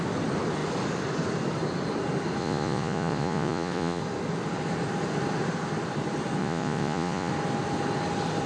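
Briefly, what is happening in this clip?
Airbus A320's twin jet engines at takeoff thrust as the airliner lifts off and climbs away.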